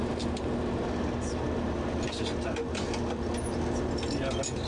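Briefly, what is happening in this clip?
Running noise of a train heard from inside the carriage.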